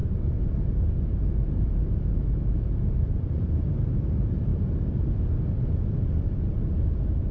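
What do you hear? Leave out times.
Ford Fiesta's 1.25-litre four-cylinder petrol engine heard from inside the cabin, pulling flat out in top gear at about 4,000 rpm near the car's top speed. It makes a steady drone under wind and tyre roar, with speed rising only slowly.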